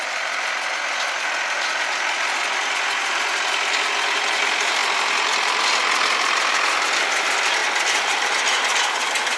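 Turbocharged diesel engine of a Zetor Crystal 10145 tractor running steadily while it pulls a working New Holland 644 round baler, its mechanism clattering along with it. The sound grows louder as the rig passes close by.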